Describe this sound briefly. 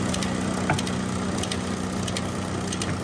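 GY-2 automatic paper counting machine running: a steady hiss and hum from its vacuum system, with light clicks every so often.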